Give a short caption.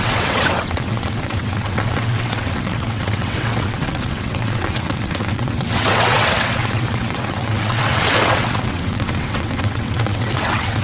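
Rain falling on the sea surface, a steady hiss.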